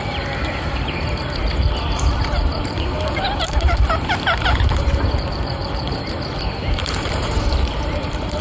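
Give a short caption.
Indian ringneck parakeets calling.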